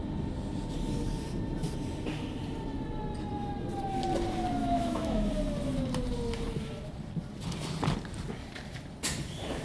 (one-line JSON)
{"title": "Petershagen Nord, Petershagen/Eggersdorf, Deutschland - S5 Recording, Station Petershagen", "date": "2022-02-08 13:05:00", "description": "This recording was done inside the S5, with a zoom microphone. The recording is part of project where i try to capture the soundscapes of public transport ( in this case a train).", "latitude": "52.53", "longitude": "13.79", "altitude": "53", "timezone": "Europe/Berlin"}